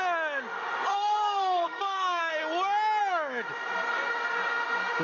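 A commentator's long drawn-out shout celebrating a goal: four sustained high calls, each sliding down in pitch, with a quick rising call near the end.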